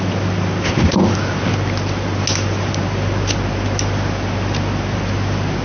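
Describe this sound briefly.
A few scattered light taps and clicks.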